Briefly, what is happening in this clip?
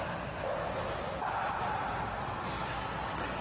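Pickleball paddles hitting a plastic ball in a rally.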